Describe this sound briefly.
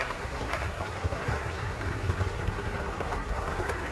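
HO-scale model train rolling along its track, heard from a camera riding on the train: a steady rumble of wheels and electric motor with occasional light clicks.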